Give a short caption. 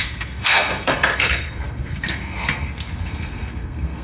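Several sharp knocks and clicks.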